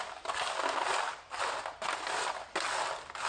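A metal spoon stirring freshly roasted almonds in an aluminium foil tray: about six rattling, scraping strokes of the nuts against the foil at a steady pace.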